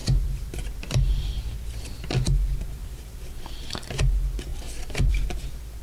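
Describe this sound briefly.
A stack of baseball cards being flipped through by hand.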